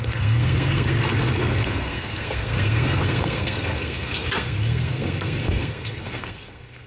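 A stock 2021 Toyota Tacoma TRD Off-Road crawling over rock ledges: a low engine drone that swells a few times as it climbs, with tyres grinding on rock and a few sharp ticks of stones underneath. The sound fades away shortly before the end.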